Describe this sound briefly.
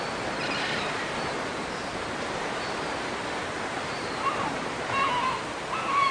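Seagulls calling over a steady background rush of sea and wind.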